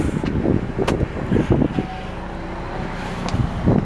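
Camera handling noise as the camera is carried: irregular knocks and rustles, with a sharp click about a second in, over a steady low hum.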